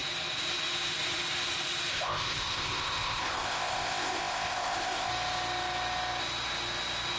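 Sandblast cabinet's blast gun hissing steadily as abrasive grit is blasted onto a rusty, pitted axe head to strip the rust. A brief rising squeak sounds about two seconds in, and a faint steady whistle runs for about three seconds in the middle.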